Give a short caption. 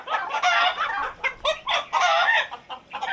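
An Australorp rooster squawking over and over in alarm as it is caught in a hand net.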